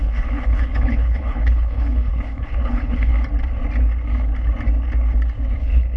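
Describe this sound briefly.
Mountain bike rolling fast on a gravel dirt road, heard through a handlebar-mounted GoPro: a steady low rumble of wind and tyre noise, with many small clicks and rattles from the gravel and the bike.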